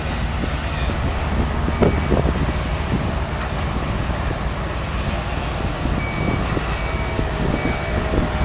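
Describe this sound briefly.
Heavy diesel engines running steadily as a crawler crane holds a steel barge section over a lowboy trailer.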